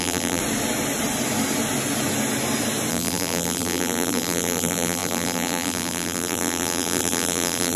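Carpet-cleaning extraction machine running with a steady, even roar.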